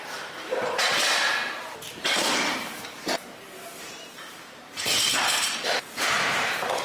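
Rubber bumper plates being slid off a barbell's metal sleeves and set down on the lifting platform: scraping and thuds in several bouts about a second long.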